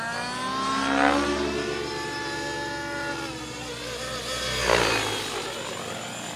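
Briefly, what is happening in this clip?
Nitro glow engine and spinning rotor of a 700-size MSH Protos Nitro radio-controlled helicopter, its pitch rising and falling as the engine revs change.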